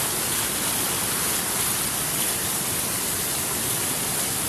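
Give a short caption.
Mountain stream rushing over boulders in foaming white-water rapids: a loud, steady rush of water.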